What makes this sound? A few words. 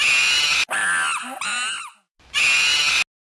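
chimpanzee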